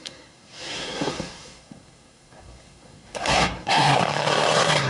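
Cordless drill-driver driving a screw through a furnace mounting bracket: a short spurt about three and a half seconds in, then a steady run from about four seconds in.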